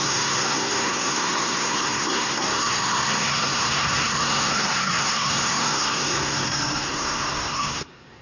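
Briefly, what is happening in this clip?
Corded electric drill driving a homemade wooden lathe, its motor whining with a spinning workpiece, under a speed controller. The pitch rises a little.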